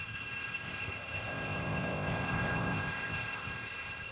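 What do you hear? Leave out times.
Steady, loud, high-pitched drone of a cicada chorus in the trees, with a low rumble beneath.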